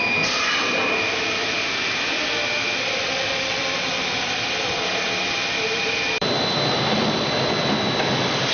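Machine for making 5-liter containers running loudly, a steady mechanical noise with a high whine. The sound shifts abruptly twice, and partway through the whine gives way to a higher one.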